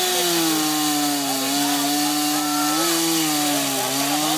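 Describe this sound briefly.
Two-stroke chainsaw running at full throttle, cutting into an upright wooden log; the engine note sags and recovers several times as the chain bites into the wood under load.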